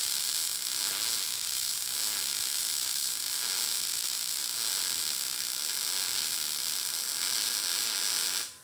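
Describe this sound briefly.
A Lincoln Electric Power MIG 211 MIG welder's arc crackling steadily while laying an overhead fillet weld.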